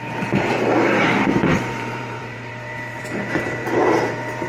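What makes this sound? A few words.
backpack handling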